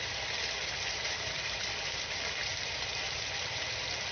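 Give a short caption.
Heavy rain falling steadily, a constant wash of water noise with scattered drop ticks.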